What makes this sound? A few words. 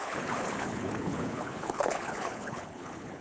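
water splashing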